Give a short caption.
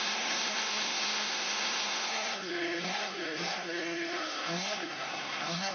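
Yamaha Aerox scooter's two-stroke engine, fitted with a Polini Evo 1 cylinder kit, a 24 mm Dellorto carburettor and a Polini For Race exhaust, revving hard as it drives a dyno roller.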